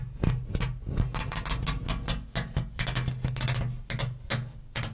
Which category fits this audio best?
Sound effects > Objects / House appliances